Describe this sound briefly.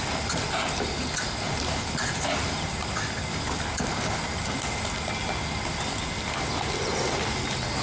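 A ridden horse's hooves on soft arena dirt, making irregular dull thuds and clicks as the mare is worked around the pen.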